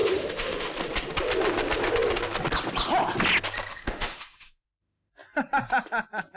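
Dry leaves crackling and rustling under a struggling body, with quick hits mixed in, cutting off abruptly about four seconds in. After a brief gap, a short rapid run of pitched calls follows near the end.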